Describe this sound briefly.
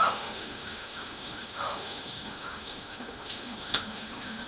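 Bathroom sink tap running water into the basin.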